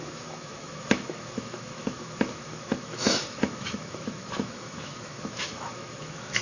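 Eating sounds of a person chewing food and eating with her fingers: scattered soft mouth clicks and smacks, with one short hissy breath about halfway through.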